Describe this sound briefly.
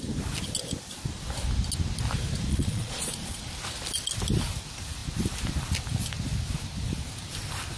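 Footsteps across grass with a low, uneven rumble of handling and wind noise on a phone microphone, rising and falling.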